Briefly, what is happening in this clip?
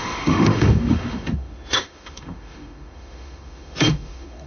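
Metal seat-rail fittings in a minibus-taxi floor being handled: a burst of rattling and scraping.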